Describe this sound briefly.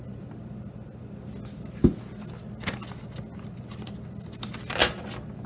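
A thin paper instruction sheet being handled and unfolded: several brief rustles and crinkles.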